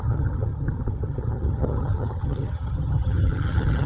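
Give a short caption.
Muffled underwater rumble of shallow surf water moving around a submerged camera, with scattered faint clicks.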